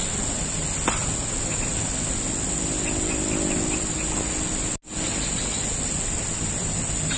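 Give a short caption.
Steady high-pitched drone of insects in the surrounding vegetation.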